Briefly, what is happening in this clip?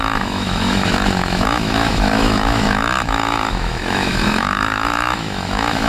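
Honda TRX300EX quad's single-cylinder four-stroke engine heard close up on board, its pitch rising and falling over and over as the throttle is worked, along with wind noise and frequent knocks and rattles from the rough trail.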